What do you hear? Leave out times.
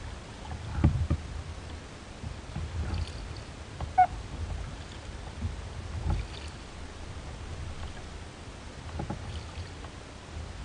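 Kayak paddling on calm water.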